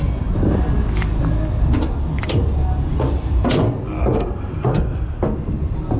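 Footsteps on metal diamond-plate steps and a steel ride platform: sharp knocks about twice a second over a steady low rumble.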